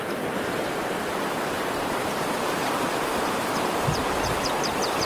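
Rushing water of a shallow, riffled trout stream running over rocks, a steady even wash. Near the end a quick run of short high chirps and a brief held high note sound over it.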